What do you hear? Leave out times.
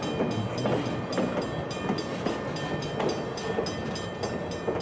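Train cars rolling slowly past at close range: steel wheels clicking over the rail joints with a thin, high metallic ringing from the wheels.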